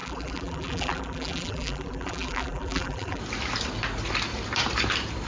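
Raw goat meat being kneaded by hand with ghee and turmeric in a steel bowl: soft wet squelches with short clicks, scattered irregularly.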